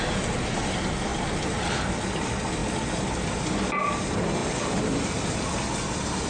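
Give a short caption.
Liquid nitrogen hissing and sputtering steadily as it pours from a dewar's withdrawal hose into a stainless steel cup, boiling off on contact with the warmer metal.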